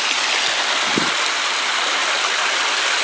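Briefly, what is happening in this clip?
Shallow water flowing in a small irrigation canal: a steady, even rush.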